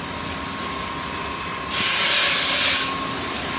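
A knife blade pressed against a spinning motor-driven sharpening wheel gives a hissing grind for about a second near the middle. The wheel's motor hums steadily throughout.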